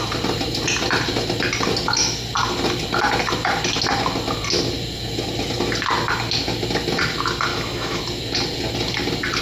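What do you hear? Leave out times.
Water bubbling in a cooking pot, with many small irregular pops over a low steady hum.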